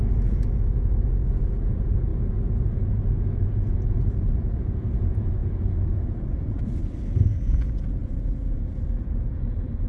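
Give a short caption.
Hyundai Elantra driving at road speed, heard from inside the cabin: a steady low rumble of tyres and engine.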